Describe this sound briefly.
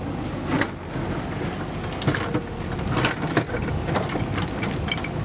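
JCB backhoe loader's diesel engine running steadily as its rear bucket digs into a pile of broken stone. Repeated knocks and clatter of rocks striking the steel bucket and the tractor trolley come through again and again.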